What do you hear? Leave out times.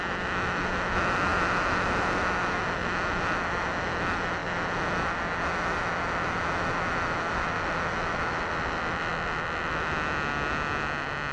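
Wild Hawk RC model airplane in flight, heard from its onboard camera: the motor and propeller drone steadily, their pitch slowly sinking, under heavy wind rush on the microphone.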